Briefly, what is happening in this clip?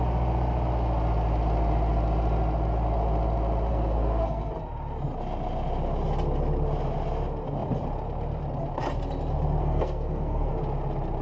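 Ursus 914 tractor's diesel engine running steadily under load while it pulls a large oak log with its rear winch.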